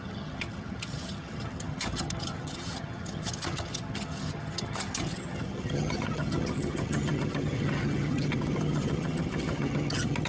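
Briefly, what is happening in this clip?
Knife chopping vegetables on a plastic cutting board, sharp taps coming in quick runs, over a steady hum of street traffic.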